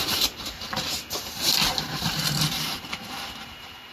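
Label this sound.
tissue paper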